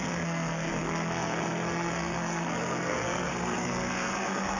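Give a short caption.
Renault Clio III Cup race car's 2.0-litre four-cylinder engine heard from inside the cabin at race pace. Its pitch climbs under acceleration and drops sharply at several quick gear changes, over a constant rush of wind and road noise.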